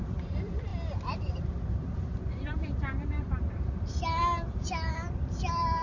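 A young child singing a few high, wavering notes without clear words over the steady low rumble of a moving car's cabin.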